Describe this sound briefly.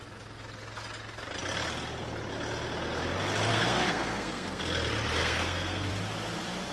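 A small truck's engine idling close by.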